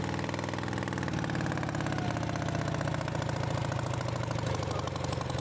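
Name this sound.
car engine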